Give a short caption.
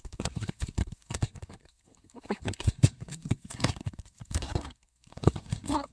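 Irregular knocks and thumps of split firewood sticks being carried, dropped and stacked, mixed with footsteps, with a few short pauses.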